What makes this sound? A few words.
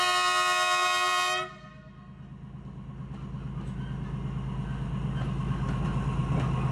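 diesel train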